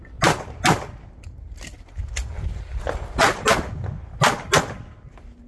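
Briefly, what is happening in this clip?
Pistol shots fired in quick pairs: ten shots as five double-taps.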